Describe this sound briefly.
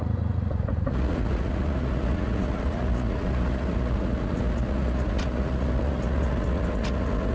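Honda CBR500R's parallel-twin engine heard from the rider's seat.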